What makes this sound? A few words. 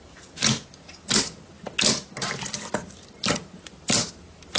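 slime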